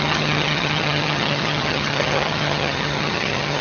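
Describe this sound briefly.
Steady low hum of an idling bus engine, running on without change.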